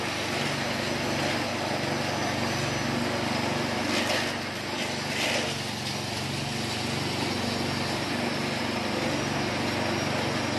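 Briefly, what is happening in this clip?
Forage chopper running steadily with a constant motor hum.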